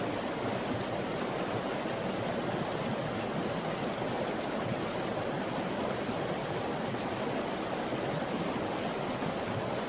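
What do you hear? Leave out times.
Steady, even rushing noise of water.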